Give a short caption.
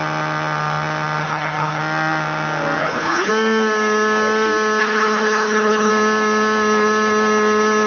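Small single-cylinder RC nitro glow engine running on a run-in bench during break-in. It runs steadily at a lower speed.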